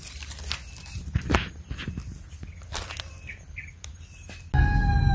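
Footsteps crunching through dry leaf litter, with irregular crackles and a few faint bird chirps. About three-quarters of the way in, the sound cuts abruptly to a much louder low rumble, with a held, pitched call that falls away at its end.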